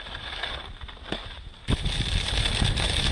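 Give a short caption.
Wind rushing and buffeting over an action camera's microphone during a downhill ski run.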